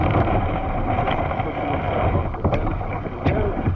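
Choppy river water rushing and splashing around a kayak as it is paddled, with a heavy low rumble and two sharp knocks in the second half.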